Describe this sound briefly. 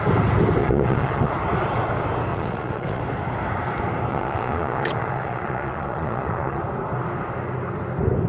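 A passing vehicle.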